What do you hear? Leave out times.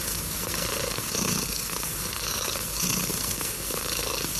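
Domestic cat purring contentedly as it is stroked, a faint steady purr that swells and eases with each breath in and out.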